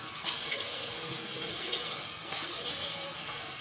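Bathroom tap running into a sink: a steady rush of water.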